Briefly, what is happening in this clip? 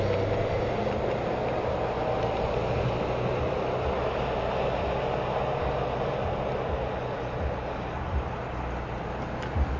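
A car drives past close by.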